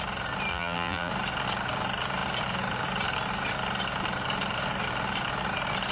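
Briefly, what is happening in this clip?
A steady engine-like running drone, even in pitch throughout, with faint light ticks over it, accompanying a miniature toy tractor hauling a small wooden trailer.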